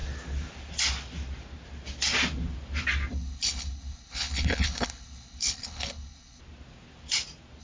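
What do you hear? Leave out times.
Steel grooming scissors snipping the fur around a small dog's front paw.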